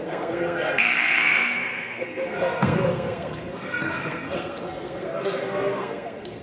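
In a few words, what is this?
buzzer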